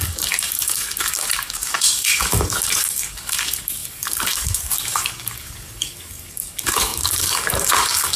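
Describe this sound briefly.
Thick slime kneaded and stretched by hand in a glass bowl.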